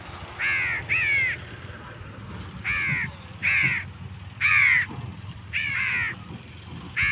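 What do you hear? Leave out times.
Crows cawing over and over.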